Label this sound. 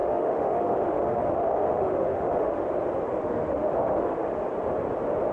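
sound effect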